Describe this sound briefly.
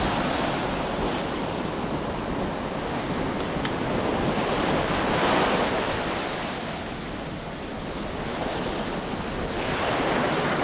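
Ocean surf breaking and washing in over the shallows in swells that rise and ease, with wind on the microphone.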